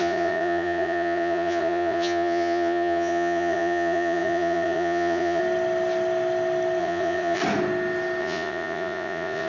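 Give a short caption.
Grizzly G0521 self-reversing drill press motor starting suddenly and running with a steady hum while its three-spindle head drives 10-32 taps.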